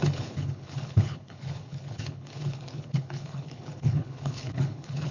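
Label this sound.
gym chalk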